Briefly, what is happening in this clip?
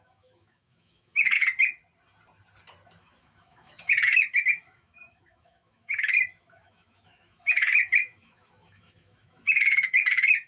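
Yellow-vented bulbul (trucukan) calling.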